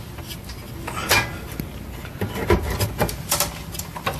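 Plastic body and prongs of a NOCO GENIUS1 charger's wall plug knocking and clicking against a wall outlet as it is worked into the socket. A few scattered faint clicks, the loudest about a second in.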